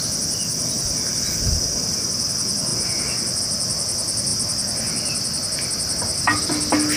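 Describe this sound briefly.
Insects chirring in the vegetation.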